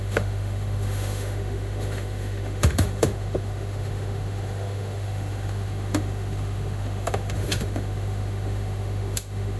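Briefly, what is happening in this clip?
A steady low machine hum, like a kitchen fan or appliance running, with a few sharp clicks and knocks scattered through it.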